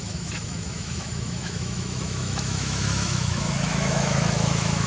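An engine running steadily nearby with a low drone, growing louder about three seconds in.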